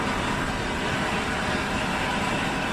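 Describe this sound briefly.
A coach's engine and tyre noise heard from inside the driver's cab at highway speed on a wet road: a loud, steady rumble and hiss.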